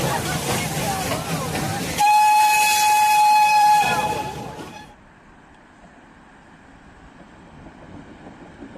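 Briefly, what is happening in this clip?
Steam locomotive hissing steam.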